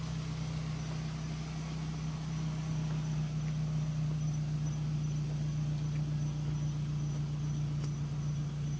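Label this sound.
subwoofer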